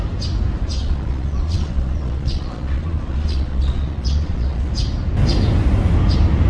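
Eurasian tree sparrows chirping: short, high single chirps about twice a second, over a steady low rumble. A louder, steady hiss comes in near the end.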